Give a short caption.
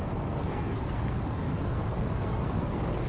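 Steady low rumble of a moving motorbike and the wind on it, riding in dense scooter and car traffic.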